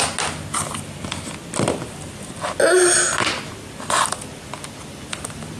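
Small plastic toy figures being picked up and set down on a wooden floor by hand, giving a scatter of light clicks and taps. About two and a half seconds in comes a short breathy voiced sound, like a gasp or sigh.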